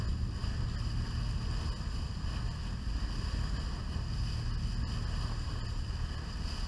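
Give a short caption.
Boat under way: wind buffeting the microphone with a steady low rumble, over the rush of the bow wave breaking against the hull.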